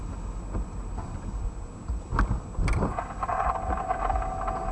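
Car cabin noise while driving slowly: a steady low engine and road rumble, with two short sharp clicks about two and a half and three seconds in.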